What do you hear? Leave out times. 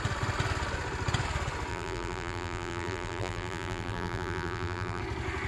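A run of sharp clicks and knocks.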